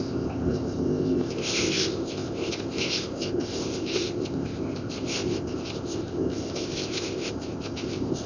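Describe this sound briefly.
Soft, irregular rustling and rubbing of hands in plastic gloves working food, over a steady low hum.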